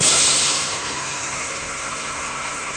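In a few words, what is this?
steam hiss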